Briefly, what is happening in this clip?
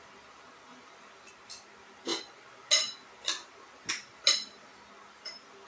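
Cutlery clinking against dishes during a meal: about ten sharp, ringing clinks.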